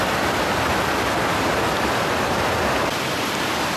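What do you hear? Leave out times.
Rushing water of a creek's rapids pouring over rocks.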